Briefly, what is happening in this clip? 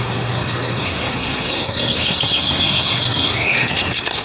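Yellow-bellied sapsucker nestlings calling from the nest cavity, with thin calls running on throughout.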